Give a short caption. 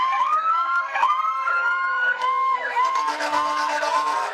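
Several emergency-vehicle sirens sounding at once as a parade of sheriff's vehicles and fire trucks passes.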